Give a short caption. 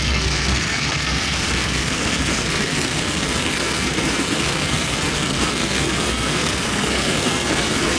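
Steady rush of wind over an action camera mounted outside a BMW 1M lapping a racetrack, with the low drone of the car's twin-turbo straight-six underneath.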